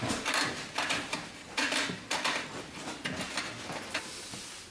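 Steel threaded rod being worked through the holes of a sheet-metal stove pipe to make the damper spindle, its threads clicking and scraping against the thin metal in irregular ticks that thin out near the end.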